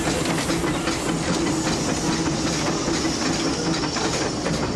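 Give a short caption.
Disneyland Railroad steam locomotive under way, heard from inside the cab: a steady, loud running noise of the engine and wheels with a rapid, rhythmic clatter.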